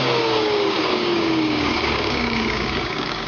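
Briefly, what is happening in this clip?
Metabo angle grinder switched on, spinning up quickly to a steady whine and running at an even pitch.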